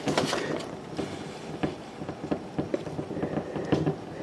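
A cord being pulled out from under a 1968 Ford Mustang's rubber rear-window gasket, with irregular soft rubbing, creaks and ticks as the seal lip rolls over the pinch weld. The scraping is a little louder in the first half second.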